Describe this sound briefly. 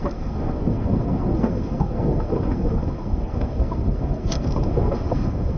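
Steady wind buffeting the microphone over small waves lapping against a bass boat's hull, with a few faint knocks.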